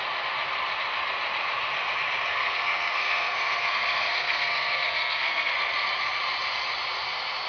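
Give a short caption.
HO scale model train rolling past on its track.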